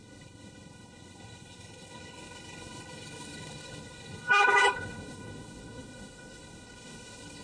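A car horn gives a short double toot about four and a half seconds in, the loudest thing here, over a steady low rumble of street traffic.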